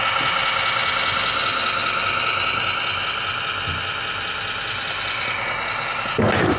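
Electric motor and gearbox of a Tamiya King Hauler radio-controlled truck whining steadily as it drives across a wooden floor. A brief, loud clatter comes near the end.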